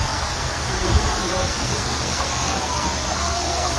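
Steady low rumble and road noise of a moving car, heard from inside the cabin.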